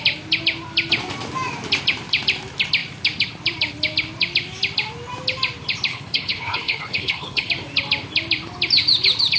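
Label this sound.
bird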